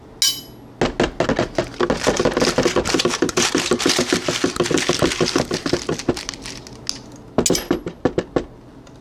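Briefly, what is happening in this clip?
Wrapping being crinkled and torn, with sharp clicks and knocks.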